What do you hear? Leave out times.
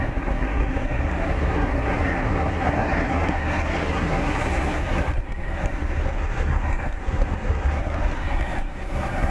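Dense road traffic on a suspension bridge deck heard from the adjoining walkway: a steady, loud rumble of passing vehicles.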